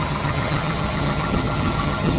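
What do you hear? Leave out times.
Scania R tractor unit's diesel engine idling steadily.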